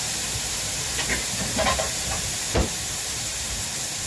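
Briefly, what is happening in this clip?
Chopped bell peppers sautéing in oil in a pan, a steady sizzle, with a few short sharp knocks and clatters.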